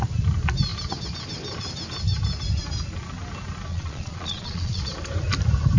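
Riverside outdoor ambience: runs of rapid chirping trills from a small bird, over a steady high-pitched insect-like whine and a low rumble, with a few faint clicks.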